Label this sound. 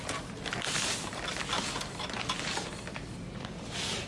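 room tone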